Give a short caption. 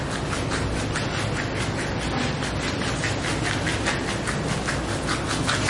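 Gloved hands rubbing and pressing quickly over bare skin and leggings, making a fast, irregular run of short rustling strokes.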